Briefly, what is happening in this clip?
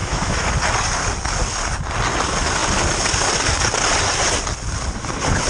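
Skis scraping and hissing over firm, chopped snow through a run of turns, with wind rushing over the microphone.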